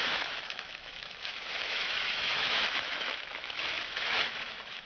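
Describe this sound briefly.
Dry fallen leaves rustling and crackling, in swells that rise and fall several times.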